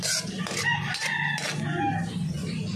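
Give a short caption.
A metal spoon scrapes and clinks against an aluminium pan as chopped onion and garlic are stirred in butter. A rooster crows repeatedly in the background.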